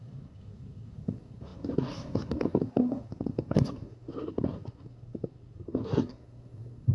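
Close handling noise: a run of sharp clicks and scrapes with three rustling bursts as the camera is shifted about among tree branches and clothing.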